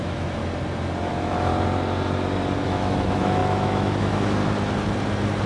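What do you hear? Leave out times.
Honda scooter's engine running while riding, its pitch rising and falling a few times as the throttle changes, over a steady rush of wind and road noise.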